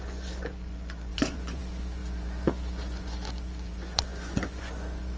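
A few faint, scattered clicks and taps from small plastic toy pieces being handled, over a steady low hum.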